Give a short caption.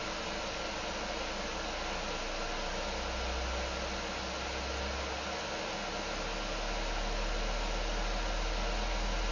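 Dometic RTX 2000 rooftop air conditioner running, heard from inside the van directly beneath it: a steady rush of blowing air with several steady hum tones.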